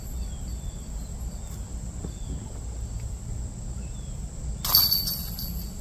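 Steady high-pitched insect trilling over a low rumble, with one sharp clink about five seconds in.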